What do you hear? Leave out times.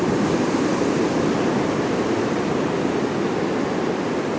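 Ocean surf breaking and washing up a sandy beach.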